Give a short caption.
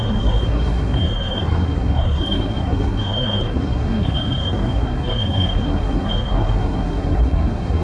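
Steady outdoor city traffic noise with a low rumble.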